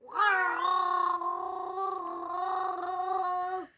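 A young boy imitating Chewbacca's Wookiee roar with his voice. It is one long call held for about three and a half seconds, dipping in pitch at the start, then steady, and cutting off just before the end.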